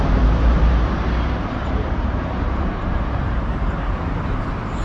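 A motor vehicle passing close by, its low rumble loud at first and fading away about a second in, leaving steady city street noise.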